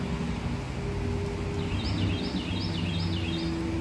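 A deep, eerie drone of unknown origin: several low held tones that shift in pitch now and then, with a metallic, trumpet-like quality. About two seconds in, a bird calls five quick notes.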